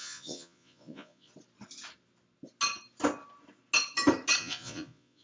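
Kitchen utensils and containers clinking and knocking against each other and the counter: a scattered run of sharp hits, a few of them ringing, with the loudest clatter about two and a half seconds in and again between three and a half and four and a half seconds in.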